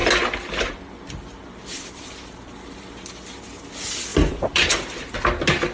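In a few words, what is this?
kitchen handling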